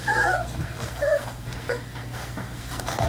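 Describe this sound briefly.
One-month-old sheepadoodle puppy whimpering.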